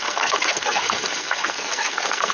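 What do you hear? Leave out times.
Calves sucking milk from the teats of a shared calf feeder: continuous wet slurping with many small clicks and squelches, and a few sharper clicks.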